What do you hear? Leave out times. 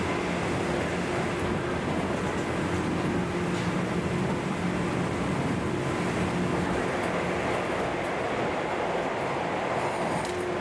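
Interior running noise of a JNR 201 series armature-chopper-controlled EMU motor car (Moha 201-172) travelling at speed: a dense, steady roar of wheels and traction equipment with steady humming tones over it.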